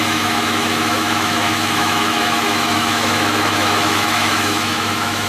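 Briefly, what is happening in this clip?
Radio-controlled scale model Bell UH-1N / 412 twin Huey helicopter in flight: a steady whine of several pitches under the rush of its rotor blades.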